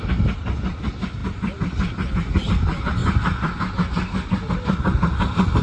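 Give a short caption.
Steam tank locomotive hauling coaches at low speed, chuffing with a quick, even exhaust beat over the clatter of wheels on rail.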